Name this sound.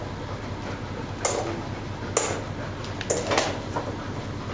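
clicker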